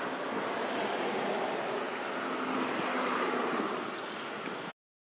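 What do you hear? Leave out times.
Steady rushing engine noise from a passing vehicle, swelling a little and fading back.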